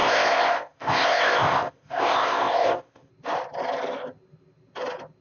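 Pillow-block carriage slid back and forth by hand along 12 mm steel rods, giving a rasping rub on each stroke: three long strokes about a second apart, then four shorter, quicker ones. The blocks are binding slightly on the rods.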